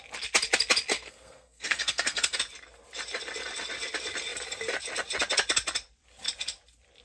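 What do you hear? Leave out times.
Colonised corn grain spawn rattling inside a glass mason jar as it is shaken hard to break up the mycelium, in several bouts.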